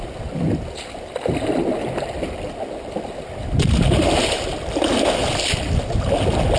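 Shallow river water rippling and rushing around a moving canoe, with irregular splashes from the hull and paddle. The water gets louder about three and a half seconds in as the canoe enters a choppy riffle.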